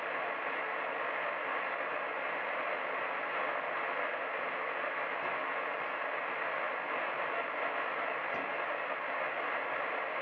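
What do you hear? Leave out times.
Steady hiss of static from a medium-wave AM radio receiver, carrying no programme, with the dull, treble-less sound of the AM channel's narrow bandwidth and a few faint ticks.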